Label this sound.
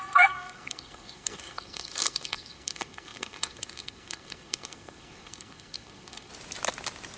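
turkey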